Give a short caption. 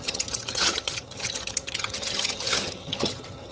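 Paper wrapper of a 1990 Score baseball card pack being torn open and crinkled by gloved hands.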